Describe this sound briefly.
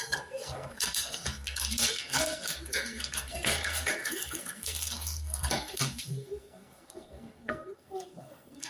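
Dressmaking scissors cutting through a paper pattern and the black fabric beneath it, in irregular snips and rustles.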